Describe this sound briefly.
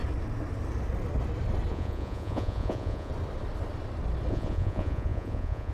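Jan Shatabdi Express passenger train running along the track: a steady low rumble with scattered clicks and knocks from the wheels on the rails.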